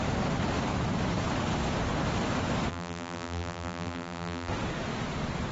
坦克岩, Jizazalay - Beside a large rock area
Beside a large rock area, sound of the waves
Zoom H6 +Rode NT4